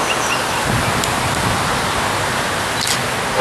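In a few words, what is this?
train horn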